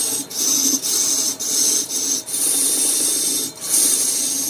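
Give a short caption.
A hand tool scraping wood in quick repeated strokes.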